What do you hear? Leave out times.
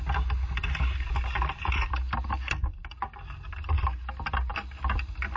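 Sound of a boat at sea: a gusty low rumble, like wind buffeting the microphone, with many sharp knocks and slaps.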